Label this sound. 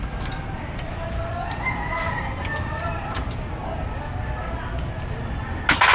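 rooster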